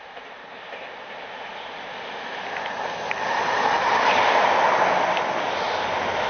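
Network Rail test train, led by driving van trailer 82145 and propelled by a Class 67 diesel locomotive, approaching and passing beneath. The rumble of wheels on rail grows steadily to a peak about four seconds in, then drops abruptly about six seconds in.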